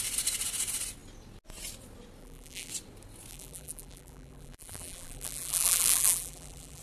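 Dry thin poha (flattened rice) flakes rustling and pattering as they are shaken through a steel sieve onto a steel plate and poured into a steel pan. The sound comes in short bursts, the loudest about one and a half and four and a half seconds in, with a bright hiss of pouring flakes near the end.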